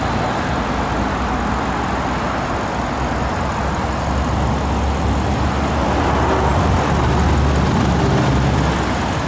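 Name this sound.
car engine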